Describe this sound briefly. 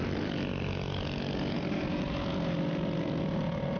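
Several small mini bike engines running together as a group rides, their pitches rising and falling as riders rev and ease off, over a heavy low rumble.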